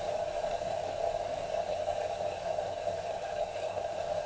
water flowing through a pump in a well. (roland r-07)